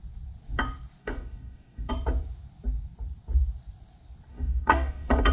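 Camshaft being eased through the cam bearings of a Mopar 440 big-block on a cam handle, giving a series of irregular light clicks and knocks as it goes in.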